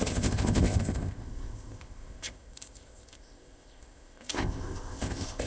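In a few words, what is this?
engine cranking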